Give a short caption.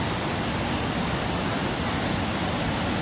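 Floodwater rushing in a fast, muddy torrent: a steady, unbroken noise.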